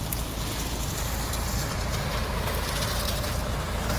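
Steady low rumble of a concrete mixer truck's diesel engine running.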